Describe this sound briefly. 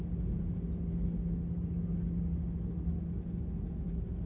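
Cabin noise inside an Airbus A319 rolling on the ground after landing: a loud, steady low rumble of engines and wheels.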